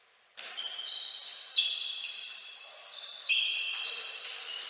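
Table tennis rally: the ball clicking sharply off the rackets and table, with short high squeaks that fit the players' shoes on the court floor. It starts suddenly about half a second in.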